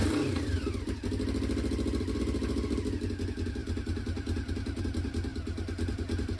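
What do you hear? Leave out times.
1996 Honda CB500's liquid-cooled parallel-twin engine running at a steady idle.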